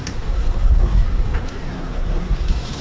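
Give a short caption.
Chicken and green-onion skewers sizzling on a hot metal grill grate, with a few sharp ticks and pops through it over a steady low rumble.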